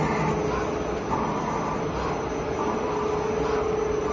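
CNC lathe running: a steady machine hum at one pitch over a bed of mechanical noise, the hum growing stronger about three seconds in.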